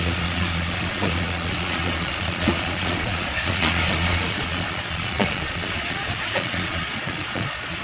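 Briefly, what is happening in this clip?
Running noise of a moving passenger train, heard from the side of a coach: wheels rumbling steadily on the rails.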